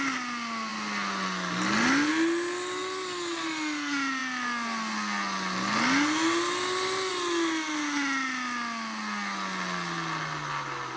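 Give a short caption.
Ninja Chef high-speed blender running its Extract program on chopped ginger root.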